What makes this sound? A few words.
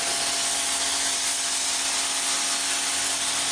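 pressure washer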